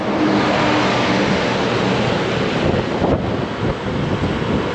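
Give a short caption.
Steady wind and road noise from a moving motorbike.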